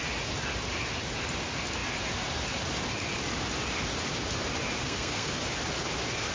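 Hurricane wind and rain: a steady rush of rain, with wind blowing through the trees.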